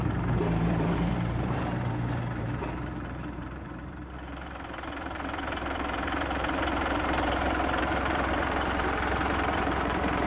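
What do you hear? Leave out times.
Mitsubishi Canter's 4M42T four-cylinder turbodiesel idling with a steady diesel clatter, its loudness rising and falling slowly.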